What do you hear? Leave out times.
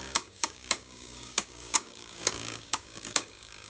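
Beyblade Burst tops, Arc Bahamut and Maximum Garuda, spinning in a plastic stadium.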